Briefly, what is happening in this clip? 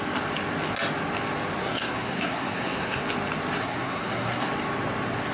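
A person eating Indomie instant noodles close to the microphone: chewing and slurping.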